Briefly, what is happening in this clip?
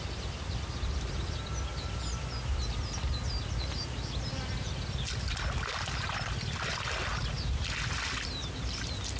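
Open-field ambience: a steady low wind rumble on the microphone with scattered faint, high chirps and ticks from insects.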